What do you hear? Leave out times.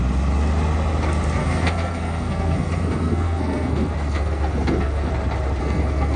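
Heavy earthmoving machine's diesel engine running hard under load.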